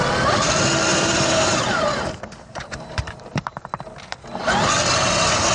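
Electric motor and two-speed gearbox of an RC4WD Trail Finder 2 scale crawler whining as it climbs rocks, the pitch rising and falling with the throttle. The whine stops for about two seconds in the middle, when a few sharp clicks are heard, then comes back.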